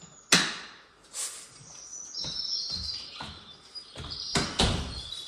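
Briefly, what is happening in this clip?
Birds chirping on a bird video for cats, played through the speaker of an Amazon Echo Show, with several sharp clicks in between.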